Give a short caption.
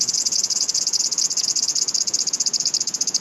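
Loud insect chorus: a steady, high-pitched buzz that pulses very rapidly, running without a break.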